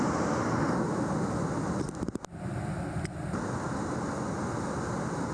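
Rushing whitewater of a large river rapid, a steady, loud roar of churning water. About two seconds in, the sound briefly dips and there are a few clicks, then the steady roar resumes.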